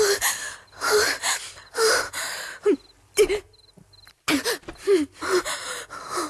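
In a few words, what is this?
breathing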